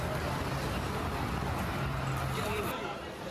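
A steady low motor hum over a busy background of voices and clatter; the hum stops about two and a half seconds in.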